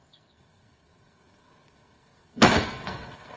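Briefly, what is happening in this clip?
Oxygen-propane charge detonating in a gopher tunnel, set off by a steel-wool igniter.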